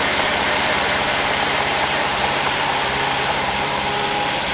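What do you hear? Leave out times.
Heavy earthmoving machine's diesel engine running steadily.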